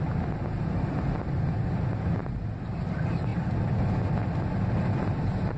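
Truck engine and road noise heard inside the cab as it drives through a parking lot: a steady low rumble.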